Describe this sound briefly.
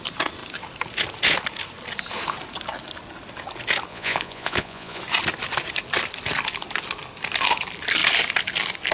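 A dog chewing fried chicken bones, a fast irregular run of crisp crunches and cracks as the bones break between its teeth.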